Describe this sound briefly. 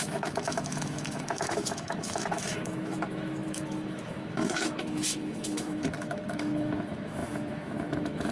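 Scattered clicks and light clatter of an angle grinder being taken apart by hand: its plastic housing and small metal parts knocked together and set down on a wooden tabletop.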